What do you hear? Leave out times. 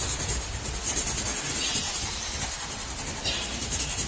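Colored pencil shading on paper, a repeated scratching of short strokes.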